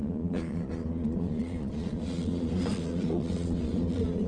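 Steady low hum of a passenger train running, heard from inside the carriage, with a few faint short clicks.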